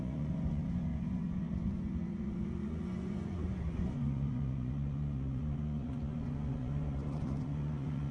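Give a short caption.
Opel Manta GSi's 2.0-litre four-cylinder engine heard from inside the cabin at full throttle on a race track.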